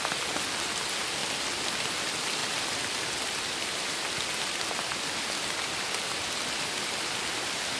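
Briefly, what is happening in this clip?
Steady rain falling through the trees onto fallen leaves, with many scattered, sharper drop ticks.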